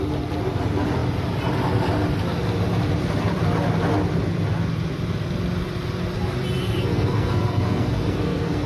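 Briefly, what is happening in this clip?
Electric countertop blender motor running as it mixes cold coffee.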